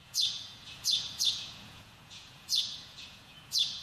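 A small songbird giving sharp, high chirps that each drop quickly in pitch: five clear ones at uneven intervals, with fainter chirps between them.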